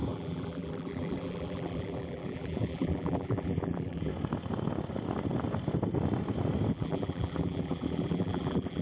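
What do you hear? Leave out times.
Car driving along a snow-covered road, with wind buffeting the microphone over the rumble of the moving car.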